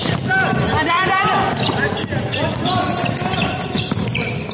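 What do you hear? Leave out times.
Basketball being dribbled and bouncing on a hardwood gym floor during play, with players' voices calling out in an echoing sports hall.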